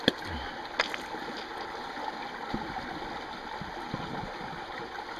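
Steady hiss of running creek water, with a few sharp light clicks in the first second or so.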